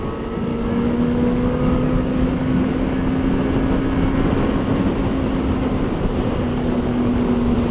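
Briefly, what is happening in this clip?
Honda CB650F's inline-four engine running at road speed under heavy wind rush on the microphone.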